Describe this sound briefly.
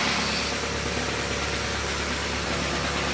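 A 600-line-per-minute graphics printer printing.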